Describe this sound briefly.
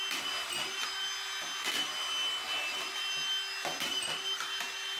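Hilti SD 5000 cordless collated drywall screwdriver with the SD-M2 magazine, its motor running steadily with a high whine.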